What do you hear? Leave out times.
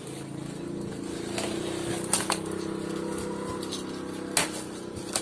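Cardboard and packing tape being ripped and pulled apart by hand to open a shipping box: scattered crackling tears and rustles.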